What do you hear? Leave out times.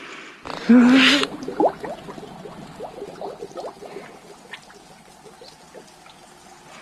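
Bare foot wading into shallow, muddy lake water.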